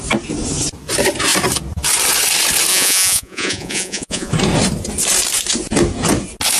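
A cabinet door pushed open, then plastic-wrapped packs and wire-mesh storage baskets handled inside: rustling and scraping in uneven bursts, with one sharp click about four seconds in.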